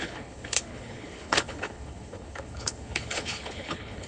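A few sharp clicks and light taps from hands handling things, over a low steady hum.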